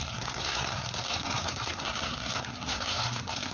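Clear plastic bag of frozen breaded chicken pieces crinkling irregularly as it is gripped and worked open at the top.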